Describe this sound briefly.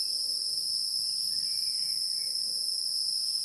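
Steady chorus of insects, a continuous high-pitched trill that holds at an even level.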